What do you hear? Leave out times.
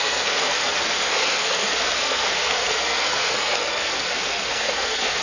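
Small waterfall on Duck Creek splashing steadily over stepped limestone ledges at low flow.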